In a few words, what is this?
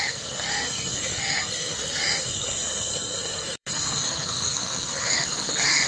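gas stove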